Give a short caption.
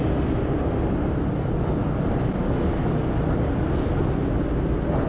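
A motor scooter's engine runs steadily as it rides through dense street traffic.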